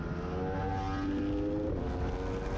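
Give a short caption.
Onboard sound of a Yamaha R15 V3's single-cylinder engine at speed on track, its note climbing as it accelerates.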